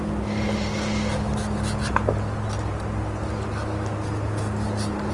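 Knife peeling a chayote by hand: faint scraping strokes of the blade along the skin, with two light ticks a little after two seconds in, over a low steady hum.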